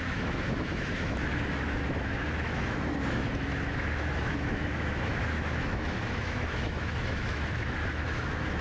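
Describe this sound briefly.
A motor vehicle on the move: the engine runs under a steady, loud rumble of travel noise.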